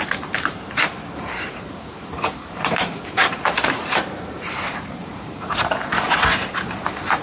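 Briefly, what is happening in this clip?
Stiff, paint-laden pages of a Dylusions A4 art journal being handled and turned.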